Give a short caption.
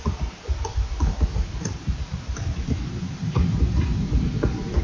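Typing on a computer keyboard: irregular, quick key clicks.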